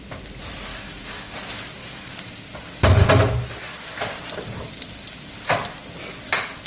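Sliced sausage and green vegetables sizzling and crackling in a cast-iron skillet, with a brief thump a little after two and a half seconds in and two sharp pops near the end.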